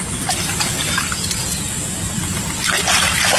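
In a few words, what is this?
water splashing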